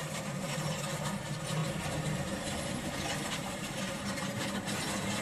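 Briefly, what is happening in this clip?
Tractor engine running steadily while a rear-mounted Kellfri 27070S dozer blade with a toothed steel edge scrapes packed snow off the road surface, giving a continuous scraping hiss over the engine's low hum.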